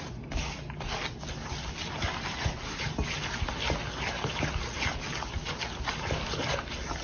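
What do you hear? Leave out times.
A spatula stirring and scraping thick, wet cookie batter in a stainless steel bowl, beating eggs into creamed butter and sugar: a steady run of soft, sticky scrapes against the metal.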